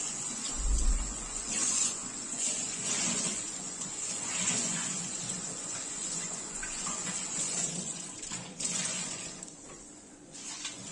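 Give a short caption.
Kitchen tap running onto a cloth as it is rinsed and squeezed in the sink, the water hissing and splashing in uneven surges.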